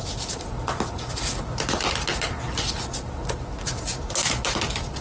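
A few soft, scattered clicks and taps of tarot cards being handled, over a faint low hum.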